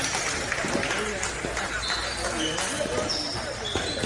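Indistinct background chatter from people in a table tennis hall, with a few light ping-pong ball bounces.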